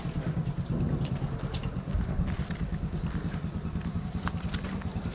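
An engine idling with a steady, fast, even chugging beat, with a few light clicks and knocks over it.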